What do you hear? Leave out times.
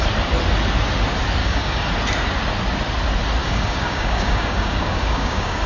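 Soviet-built M62-type diesel locomotive approaching slowly over points, its engine a steady low rumble.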